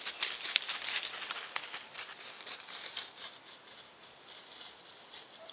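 Dry fallen leaves crackling and rustling under a small dog's paws as it moves over the forest floor. A quick, uneven run of crisp ticks, densest in the first few seconds, thinning out after that.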